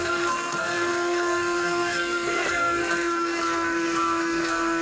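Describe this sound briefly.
Electric immersion hand blender running steadily in a stainless steel bowl with a steady motor whine, its pitch stepping up slightly a moment in, as it creams raw egg yolks.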